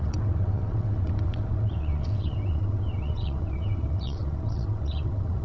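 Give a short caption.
A steady low engine rumble throughout, with a few short, high bird chirps over it.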